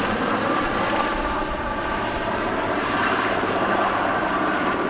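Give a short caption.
A Super Puma-type helicopter flying past.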